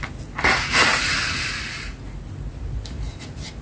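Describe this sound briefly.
Black yarn and a tapestry needle being worked through crocheted amigurumi fabric.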